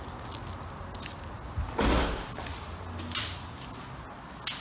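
A door shutting with a single heavy thud about two seconds in, followed by a few light clicks and faint footsteps.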